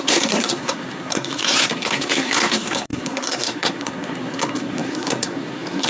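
Old floor covering being peeled up by hand, making irregular runs of quick crackles, clicks and scrapes as the brittle layers tear loose.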